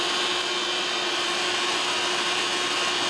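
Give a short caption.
Steady cabin noise inside an electric railcar: a constant hiss over a low steady hum.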